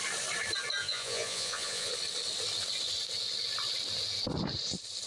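Ground onion and ginger-garlic paste sizzling in hot oil in an aluminium pot: a steady frying hiss with scattered crackles. A brief low thump about four and a half seconds in.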